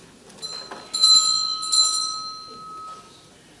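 The presiding officer's bell rings to call the assembly to order and quiet. It is struck twice, about a second in and again about a second later, and its ring fades out about three seconds in.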